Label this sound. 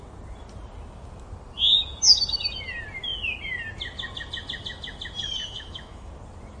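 songbird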